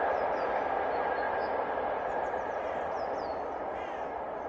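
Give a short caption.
Rail noise of a train running away along the main line, slowly fading.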